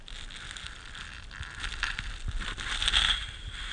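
Rustling and scuffing close to the microphone as a schnauzer tugs and chews a plush toy on carpet, with scattered light clicks. It gets louder about three seconds in.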